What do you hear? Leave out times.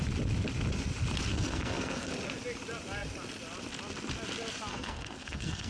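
Mountain bike riding on a dirt singletrack covered in dry leaves: wind on the microphone, tyres rolling over dirt and leaves, and frequent sharp clicks and rattles of the bike over the trail.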